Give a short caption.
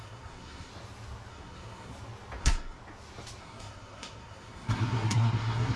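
Sliced onions and bacon frying in a pan, turned with a spatula that scrapes and clicks against it, over a steady low hum.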